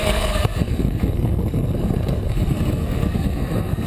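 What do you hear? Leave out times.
Honda CB600F Hornet's inline-four engine running at road speed under wind and road rush. Its steady note climbs.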